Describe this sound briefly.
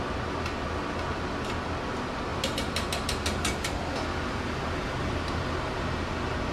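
Tomato salsa simmering in a stainless steel skillet over a steady hum and hiss, with a metal spoon working in the pan.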